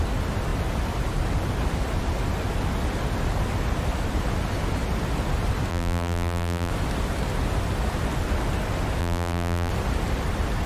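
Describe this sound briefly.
Steady rain: an even, unbroken hiss.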